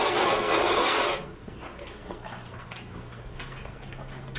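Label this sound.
noodle slurping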